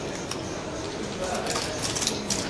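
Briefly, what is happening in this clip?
Poker chips clicking together in quick, irregular clusters as players handle them at the table, over faint background voices.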